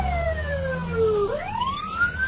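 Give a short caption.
Police siren wailing.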